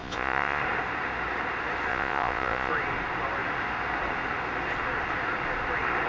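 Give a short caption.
Two-metre (144 MHz) single-sideband receiver audio: steady band hiss with a weak distant voice barely readable under it, a station heard by sporadic-E skip.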